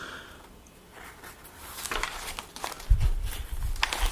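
Thin, crinkled paper pages of a handmade notebook rustling and crackling as they are handled and turned. The crackling starts about one and a half seconds in and grows busier near the end, with a couple of low handling bumps.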